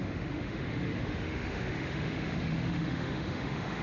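Steady low background rumble of outdoor urban noise, with no distinct events.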